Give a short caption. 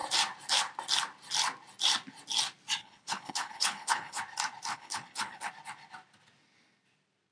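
Chef's knife finely mincing onion on a wooden cutting board.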